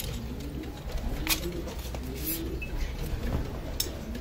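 Domestic pigeons cooing: a string of soft, low coos, each rising and falling, repeating roughly every half second to second, with a few short faint clicks among them.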